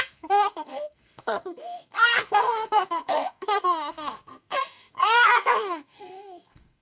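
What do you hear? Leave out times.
A baby laughing in repeated high-pitched bursts.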